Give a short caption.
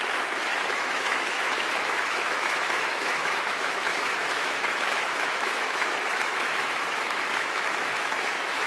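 A large seated audience applauding steadily, dense even clapping with no break.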